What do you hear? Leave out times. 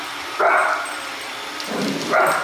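A Shih Tzu puppy barking repeatedly at a running Roomba robot vacuum.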